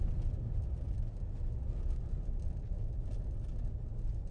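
Dodge RAM 1500's 5.7-litre HEMI V8 and its tyres making a steady low rumble, heard from inside the cabin while driving.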